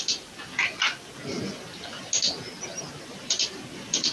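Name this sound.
computer mouse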